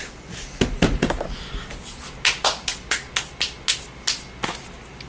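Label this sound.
handling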